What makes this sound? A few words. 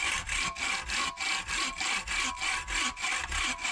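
bow saw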